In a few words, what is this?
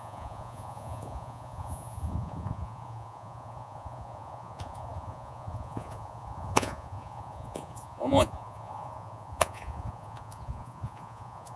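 baseball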